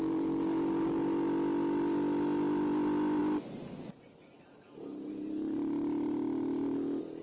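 Yamaha R15 V2's single-cylinder engine running at steady revs, very loud; the sound drops sharply about three and a half seconds in, comes back a second later, and dips briefly once more near the end.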